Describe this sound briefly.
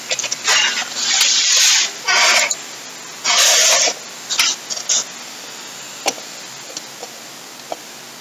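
Computer keyboard typing and mouse clicks, scattered taps with pauses between them.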